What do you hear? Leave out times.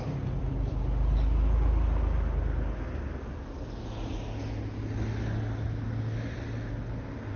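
Road traffic.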